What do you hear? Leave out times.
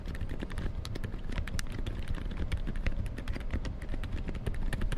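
Continuous fast typing on a Zoom75 custom mechanical keyboard with hand-lubed Gazzew U4 silent tactile switches, a flex-cut polycarbonate plate and gasket mount: a steady stream of soft, quiet keystrokes.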